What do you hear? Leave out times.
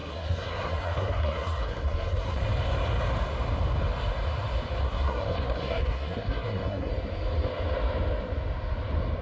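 Airbus A340-300's four CFM56 turbofan engines.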